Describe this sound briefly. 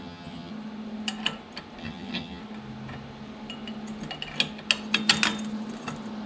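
Metal-on-metal clinks and knocks: a steel strut tube, jig and bar clamps being handled and set down on a steel welding table, in scattered clusters, over a steady low hum.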